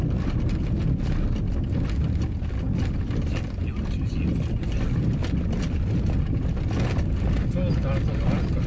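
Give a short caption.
Car driving over a rough gravel dirt road, heard inside the cabin.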